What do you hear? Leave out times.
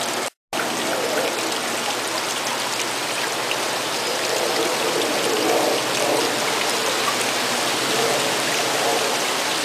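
Wet clay squelching and swishing under the potter's hand as a large thrown earthenware pot turns on the wheel and the joint between its two sections is worked, swelling and easing with each pass. A faint steady hum runs underneath.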